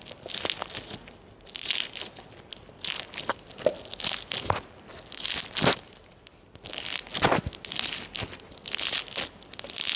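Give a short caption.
Crunchy slime full of small pink beads being squeezed and pressed between the hands close to the microphone.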